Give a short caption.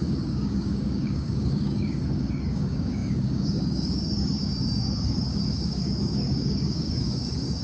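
Insect chorus: a steady high-pitched trilling.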